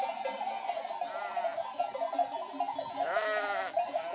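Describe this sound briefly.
Dozens of traditional Provençal sheep and goat bells (platelles, piques, clavelas, redons) clanking together without pause as a large flock of Merino d'Arles sheep and Rove goats walks along.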